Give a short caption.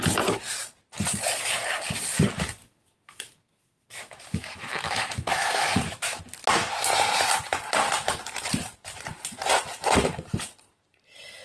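Yellow packing tape being picked at, peeled and torn off a white styrofoam box, with crackly scraping and crinkling of tape against foam, broken by two short pauses.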